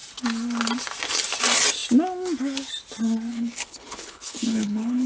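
Paper scraps being handled and a glue stick rubbed across paper, with scattered small taps and rustles and one louder, brief rustle midway. A few short hums or murmurs from the crafter come between them.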